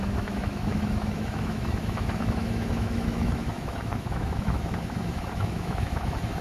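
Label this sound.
pickup truck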